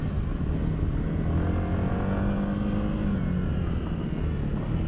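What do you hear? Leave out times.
Yamaha dirt bike engine running under way on a dirt track, heard close up from the rider's own bike.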